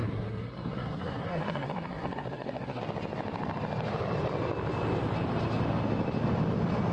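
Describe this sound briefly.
Mil Mi-2 helicopter flying a display, its twin turboshaft engines giving a high whine over the rotor noise.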